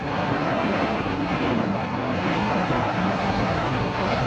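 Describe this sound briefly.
Boeing 777-300ER's twin GE90-115B engines at takeoff thrust: a steady jet roar through the takeoff roll and climb-out.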